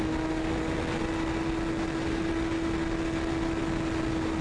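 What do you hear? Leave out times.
Suzuki GSX-R 750 inline-four engine running at highway speed.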